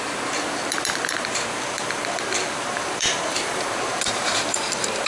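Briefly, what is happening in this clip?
Small sharp clicks and taps at irregular intervals from die-cast toy Citroën Ami 6 models being handled and set on a hard, glossy tabletop.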